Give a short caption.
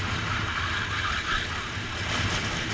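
Rental kart engine running under load through the corners, heard from onboard the kart, with its note rising and falling.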